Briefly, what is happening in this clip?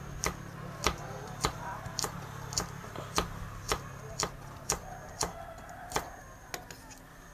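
Kitchen knife chopping green peppers on a wooden chopping board.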